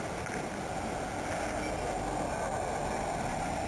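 Steady vehicle running noise, swelling slightly midway, with one short click about half a second in.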